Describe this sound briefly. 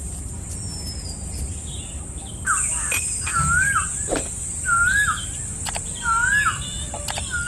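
Birds calling outdoors: faint scattered chirps.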